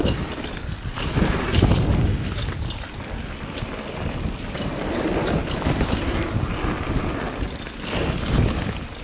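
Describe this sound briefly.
Wind rushing and buffeting over the microphone of a chest-mounted action camera in fast motion, rising and falling in uneven gusts.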